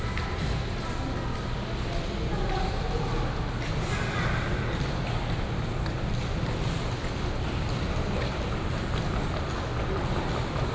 桃園火車站, Taoyuan City - In the station hall
In the station hall, Station broadcast message sound, Luggage, lunar New Year
Binaural recordings, Sony PCM D100+ Soundman OKM II
Taoyuan City, Taiwan, 15 February 2018